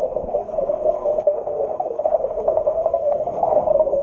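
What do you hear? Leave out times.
Muffled underwater sound picked up by a camera in a waterproof housing.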